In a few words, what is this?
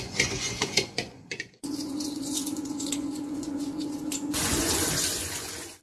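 water tap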